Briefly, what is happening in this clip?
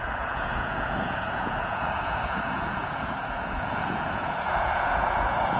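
Jet engines of a Boeing 737-800 taxiing past at low power: a steady rushing engine noise with a low rumble.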